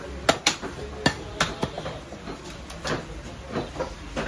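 Butcher's heavy chopping blade striking beef on a wooden block: a quick run of sharp chops in the first two seconds, then a few softer strikes.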